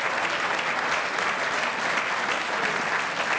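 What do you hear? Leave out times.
Large audience applauding steadily.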